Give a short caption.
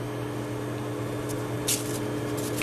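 Laboratory mice scrabbling and rustling in a cage with a soaked nest.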